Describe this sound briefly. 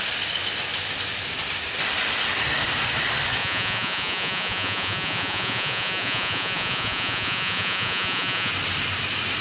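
00 gauge model Bulleid Pacific locomotives running with light freight wagons: a steady whirr of the motors and wheels rolling on the track.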